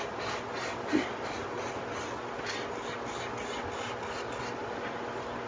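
Marker pen drawing on paper: faint, short scratchy strokes repeating as the outline is traced. There is one brief low sound about half a second in.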